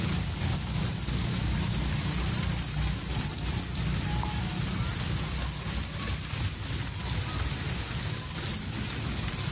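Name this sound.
insect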